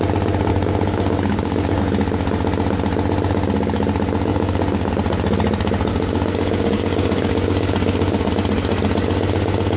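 1937 Harley-Davidson Knucklehead's 61-cubic-inch overhead-valve V-twin idling steadily through its exhaust pipes, shortly after a one-kick start. The mechanic thinks the ignition timing is a little retarded and needs more advance.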